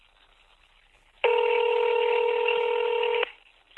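Telephone ringback tone heard over a phone line: one steady ring about two seconds long, starting about one and a half seconds in, over faint line hiss, as the outgoing call waits to be answered.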